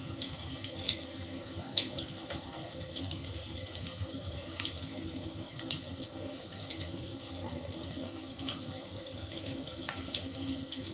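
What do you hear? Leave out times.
Paneer cubes frying in mustard oil in a kadai: a steady soft sizzle, dotted with many small crackles and pops.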